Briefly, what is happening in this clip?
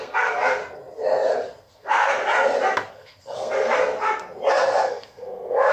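A dog barking repeatedly, in bouts of several barks with short pauses between.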